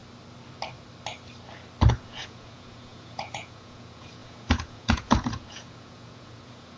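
Computer keyboard keystrokes: scattered single key presses, then a quicker run of several keys about five seconds in, as a value is typed into a field.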